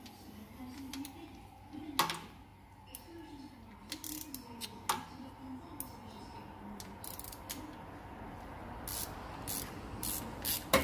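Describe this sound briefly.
Ratchet spanner clicking and clinking against metal as a gearbox bellhousing bolt is undone.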